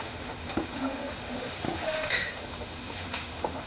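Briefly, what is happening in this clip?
Beaten egg with chopped chives sizzling in a hot, oiled square stainless-steel egg-roll pan: a steady frying hiss.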